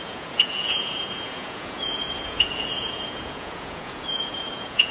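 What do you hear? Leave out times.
A steady, high-pitched insect chorus over the even rushing hiss of a stream.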